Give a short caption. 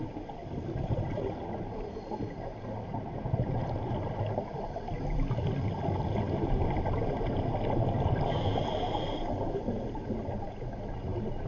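Scuba diver's breathing heard underwater through the camera housing.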